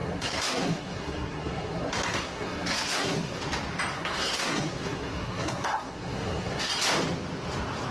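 About five single loud reports from a Mk38 mount's 25 mm M242 Bushmaster chain gun, fired one at a time at uneven intervals, each with a short trailing echo. A steady low rumble of wind and ship noise lies under them.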